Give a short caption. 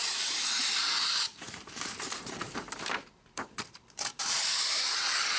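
The very sharp new recurve blade of a Kizer Tangram Rumble folding knife, in Acuto 440 steel, slicing through a sheet of paper. It starts as a run of short cuts.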